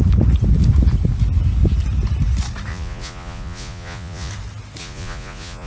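Footsteps walking up to a front door, irregular knocks over a low rumble that is loud for the first two and a half seconds and then dies down to a faint hum.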